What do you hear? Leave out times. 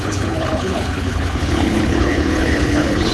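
A steady low rumble of a vehicle engine, with people's voices faint in the background.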